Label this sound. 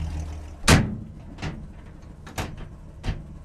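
truck engine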